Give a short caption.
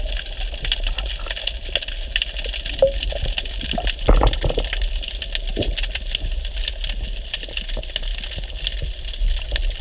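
Underwater sound of a dive.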